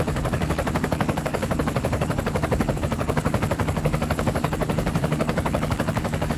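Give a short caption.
Small camera drone's electric motors and propellers running steadily: a loud, even, rapidly pulsing buzz.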